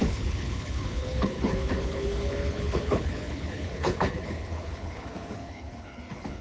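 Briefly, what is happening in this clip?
Hiroden Green Mover APEX low-floor tram running past with a low rumble and a slowly rising whine, its wheels clacking sharply over the rail joints several times.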